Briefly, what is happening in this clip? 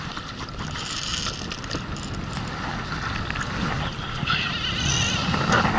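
Wind and water noise around a small inflatable boat while a hooked fish is played on a baitcasting reel.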